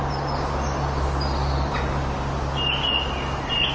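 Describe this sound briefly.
Small birds calling in short scattered chirps and trills over a steady outdoor hiss.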